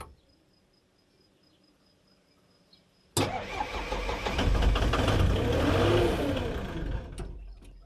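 Komatsu PW30 wheeled excavator's diesel engine cranked on the starter and catching suddenly about three seconds in. It runs for about four seconds, rising and then falling in pitch, before it dies away. It is starved of fuel: the owner finds he had left the fuel turned off.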